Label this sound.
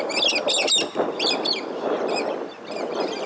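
bird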